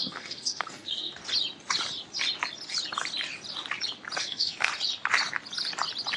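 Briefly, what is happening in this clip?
Footsteps crunching on snow.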